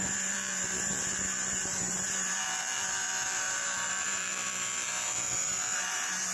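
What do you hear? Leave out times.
Compressed air blasting from an air-filter cleaning wand inside a large hay grinder air filter, blowing the dust out through the filter element: a loud, steady hiss with a low hum under it.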